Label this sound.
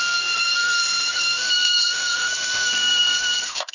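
sander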